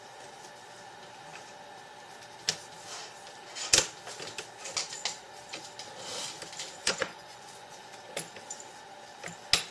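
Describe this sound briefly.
Sewer inspection camera and its push cable being pulled back out of the drain line.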